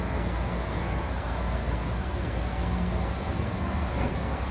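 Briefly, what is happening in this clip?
Diesel-electric freight locomotive drawing slowly closer, its engine a steady low rumble that grows louder.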